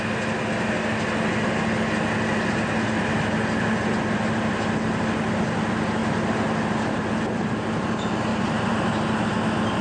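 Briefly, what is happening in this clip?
Hocker Polytechnik centrifugal fan running.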